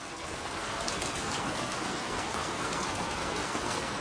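Steady rain falling, fading in over the first second, with a few sharper individual drop hits standing out from the hiss.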